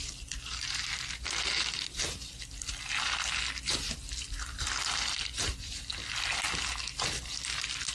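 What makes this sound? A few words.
slime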